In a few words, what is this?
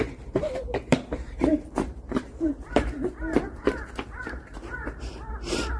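bird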